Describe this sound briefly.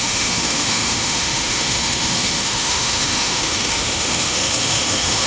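Industrial sewing machine running steadily as it stitches along a fabric edge.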